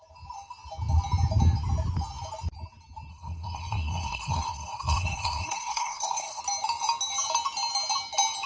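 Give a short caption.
Many bells on a grazing flock of sheep clinking together continuously.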